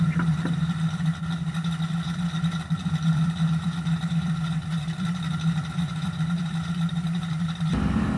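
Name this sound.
car engine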